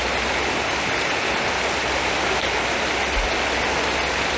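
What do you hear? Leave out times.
Steady rush of flowing water, slowly growing louder.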